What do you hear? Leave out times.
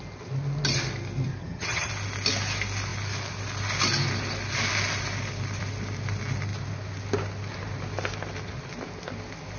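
Stir-frying bean sprouts, tofu and quail eggs in a stainless steel wok: a steady sizzle, with the metal spatula scraping and clinking against the wok.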